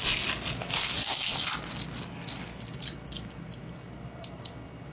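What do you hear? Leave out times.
A thin clear plastic bag crinkling and rustling as hands dig peso coins out of it, in irregular bursts.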